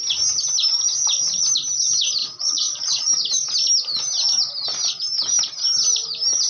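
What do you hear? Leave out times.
A flock of chicks peeping without a break: many short, high calls that fall in pitch and overlap, with scattered clicks underneath.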